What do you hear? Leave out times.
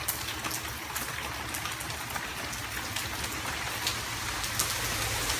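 Steady rain.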